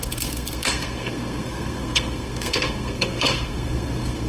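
A handful of small, sharp clicks and taps as tweezers and fingers work the iPod nano's thin metal and plastic internal parts, the loudest about half a second in and a few more close together around two and a half to three and a half seconds in.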